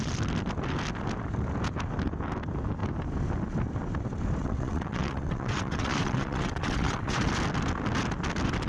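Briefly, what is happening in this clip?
Loud, steady wind buffeting on the microphone of a phone filming from a moving motorcycle at highway speed, over the rush of the ride.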